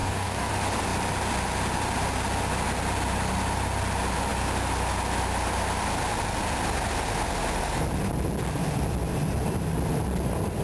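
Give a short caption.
Piper Cherokee Six's six-cylinder Lycoming engine and propeller droning steadily inside the cabin on final approach.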